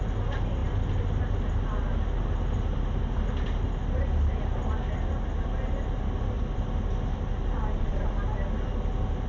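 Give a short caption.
Inside a moving city bus: the steady low rumble of the bus engine and road noise fill the cabin.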